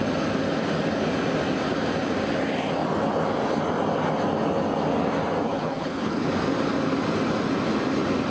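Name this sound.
gas torch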